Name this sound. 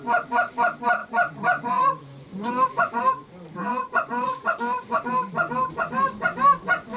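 goose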